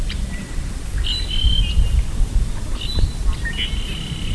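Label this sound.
bird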